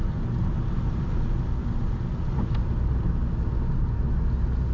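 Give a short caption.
Ford Focus 1.6 petrol four-cylinder being driven.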